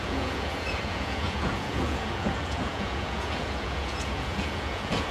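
Long freight train of hopper wagons rolling past: a steady low rumble of wheels on rail with scattered clicks and knocks as the wheels cross the rail joints.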